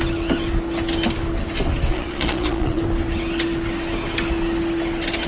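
A boat's engine hums steadily under low rumbling wind noise on the microphone, with scattered light clicks.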